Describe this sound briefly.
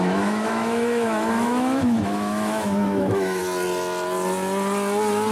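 Hill-climb race car engines at full throttle, including BMW 3 Series saloons, several cars passing one after another. Each engine's revs climb through the gears and drop at every upshift.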